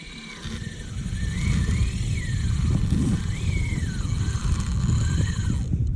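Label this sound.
wind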